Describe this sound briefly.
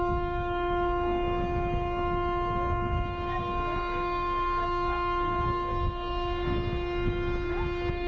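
A warning horn sounding one long, unbroken note at a single pitch. It is the pre-blast warning before a tower-block demolition implosion, heard over steady outdoor background noise.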